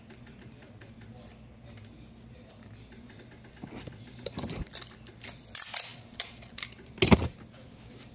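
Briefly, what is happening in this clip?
Scattered clicks and rustles of handling craft materials, such as paper, cardboard and tape.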